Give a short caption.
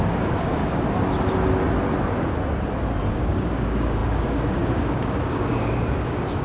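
Outdoor ambient noise.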